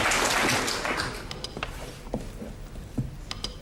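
Studio audience applause dying away in the first second or so, then a few scattered light taps.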